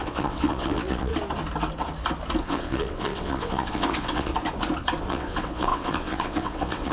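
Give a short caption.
Several goat kids sucking at the teats of a multi-teat bucket feeder: a fast, irregular run of sucking clicks over a steady low hum.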